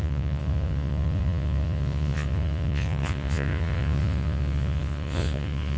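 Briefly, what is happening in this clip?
A 2021 Honda PCX 125 scooter's single-cylinder engine running while under way, with heavy wind noise on the microphone.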